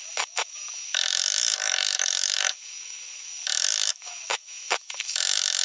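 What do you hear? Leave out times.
MIG welder tack-welding a steel patch panel into a car's A-pillar.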